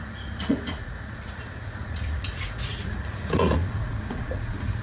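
Glass lid set onto a metal cooking pot: a sharp clink of the lid on the pot's rim about three and a half seconds in, and a second clink near the end as it settles.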